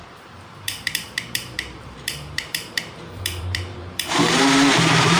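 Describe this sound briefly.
Battery-powered portable personal blender running, its motor whirring with a wavering pitch as it blends papaya.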